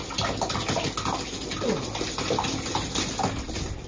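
Thick, lumpy gunge of hot chocolate mixed with porridge oats being poured over a person's head, slopping and splattering wetly onto the shoulders and the shower floor, with many small splats.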